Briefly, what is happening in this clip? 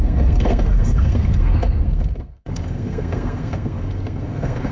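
Jeep Wrangler's engine and tyres heard from inside the cabin on a bumpy sandy trail: a low rumble with small knocks and rattles.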